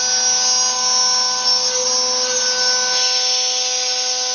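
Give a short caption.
CNC mill cutting aluminium plate with a quarter-inch two-flute carbide end mill at about 15,000 rpm: a steady high-pitched machining whine.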